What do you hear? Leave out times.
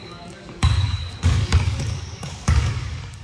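A basketball being dribbled on a hardwood gym floor: about seven irregular bounces, each echoing in the large hall.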